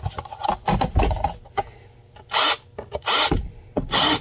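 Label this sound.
hand file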